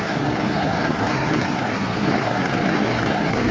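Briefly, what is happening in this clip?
Helicopter's turbine engines and main rotor at take-off power as it lifts off the helipad and climbs away: a steady hum under a loud rushing of rotor wash.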